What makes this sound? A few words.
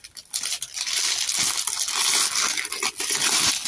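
plastic bag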